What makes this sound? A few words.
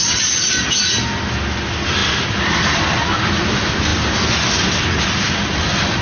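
freight train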